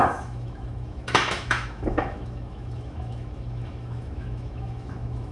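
A few sharp knocks and clatters of bowls and kitchen items being set down and handled on a stone countertop: one just after the start, a quick cluster about one and a half seconds in, and one more shortly after. A steady low hum runs underneath.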